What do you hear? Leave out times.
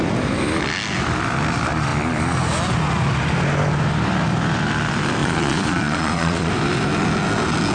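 Several MX2 motocross bikes racing on a dirt track, their engines revving up and down in overlapping rising and falling whines as they accelerate and jump.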